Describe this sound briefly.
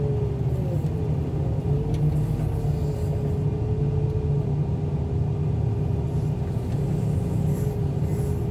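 Wheel loader's engine running steadily as it travels with a load on its arm.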